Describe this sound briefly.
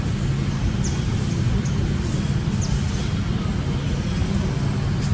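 Outdoor background of a steady low rumble with a constant hum in it.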